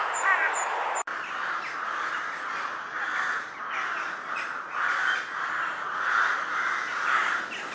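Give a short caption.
Crows cawing.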